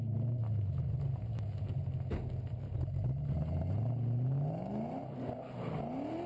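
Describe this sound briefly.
Drift car's engine, heard from a camera on the car's body.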